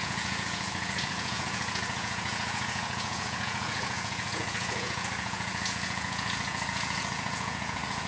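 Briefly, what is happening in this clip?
Heavy stormy rain pouring down steadily in a dense, even hiss, with a steady low hum underneath.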